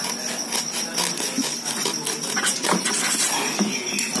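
Scattered light clicks and rustles of a plastic-wrapped package and a thin metal tool being handled on a leather surface, with one sharper click about three seconds in.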